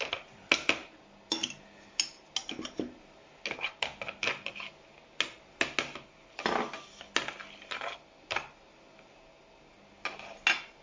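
Metal spoon clinking and scraping against a glass jar and a plastic tub, scooping chili paste and stirring it into soy sauce. Irregular sharp clinks, with a short lull about nine seconds in.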